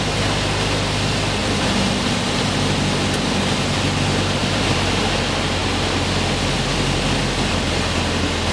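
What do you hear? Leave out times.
Cessna 152's four-cylinder piston engine and propeller heard from inside the cockpit on landing approach: a loud, steady rush of air over a low engine drone.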